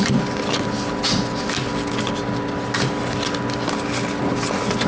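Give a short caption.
A stack of cardboard basketball trading cards being handled, each card slid off the front of the stack and onto the back: an irregular run of short papery flicks and rustles.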